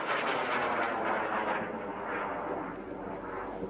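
High-power amateur rocket motor under thrust, a loud rough crackling rumble that fades slowly as the rocket climbs away.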